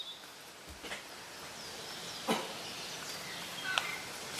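Young dogs playing: one sharp, loud yelp or bark about halfway through and a shorter yip about four seconds in, with faint bird chirps in the background.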